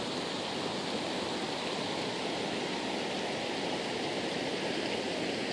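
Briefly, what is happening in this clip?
Steady rush of water from a creek that heavy rain has flooded over its banks.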